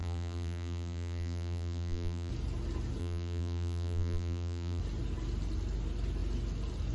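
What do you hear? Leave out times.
Water running steadily from a tap into a sink over a constant low hum.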